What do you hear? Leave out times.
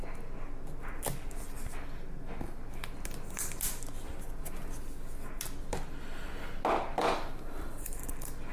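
Board game components and packaging being handled during an unboxing: scattered light clicks and taps of cardboard and plastic pieces.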